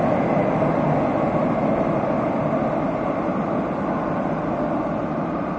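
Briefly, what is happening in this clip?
Madrid Metro series 2000A electric train pulling out and running off into the tunnel.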